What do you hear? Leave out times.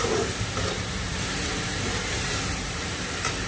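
Chopped winged beans sizzling steadily in oil in a pan while being stirred and tossed with a spatula, with a few light knocks of the spatula against the pan.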